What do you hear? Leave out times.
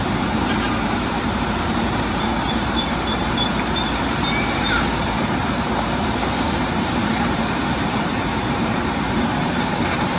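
Diesel engine of a JCB 3DX backhoe loader running steadily while its backhoe arm digs and lifts sludge.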